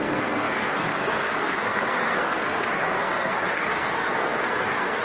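The last violin note dies away in the first half-second, and an audience then applauds steadily until the sound fades out quickly near the end.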